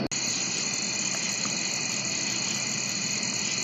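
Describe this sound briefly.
Night chorus of crickets and other insects: steady high trilling in several overlapping pitches.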